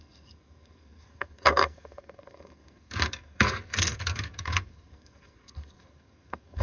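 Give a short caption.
Plastic scale-model kit parts and their sprue handled by hand: many sharp clicks and taps of hard plastic.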